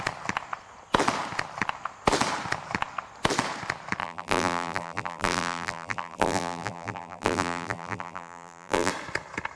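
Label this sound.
firework cake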